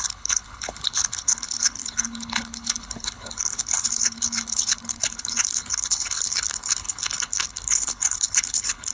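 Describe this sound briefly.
A hedgehog chewing and licking a boiled quail egg: a steady run of small, quick clicks from its jaws and tongue.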